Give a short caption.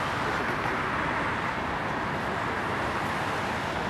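Steady city traffic noise: a continuous, even wash of passing cars with no single vehicle standing out.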